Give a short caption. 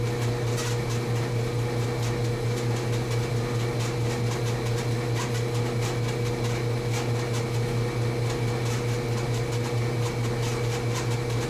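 A steady mechanical hum with a low drone, unchanging throughout, with faint scattered clicks.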